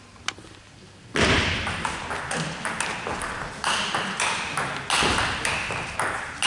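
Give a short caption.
Table tennis ball play: a few light ticks and a single click while the serve is prepared.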